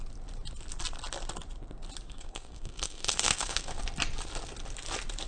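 Clear plastic bag around a stack of playing cards being crinkled and torn open, a dense crackle of rustling plastic, loudest about three seconds in.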